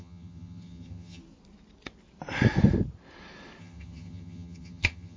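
A few small, sharp clicks of a flathead screwdriver and a tiny screw working at the throttle assembly of a small-engine carburettor, with a louder half-second burst of noise about two seconds in.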